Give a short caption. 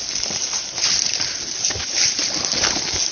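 Footsteps and rustling of leaves and brush as people walk slowly through woods, with irregular crunches and snaps of twigs over a steady high-pitched hiss.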